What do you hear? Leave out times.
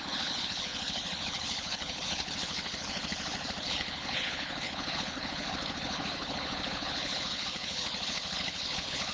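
Stationary diesel engine running steadily, belt-driving a large circular saw blade that rips waru (sea hibiscus) wood into boards.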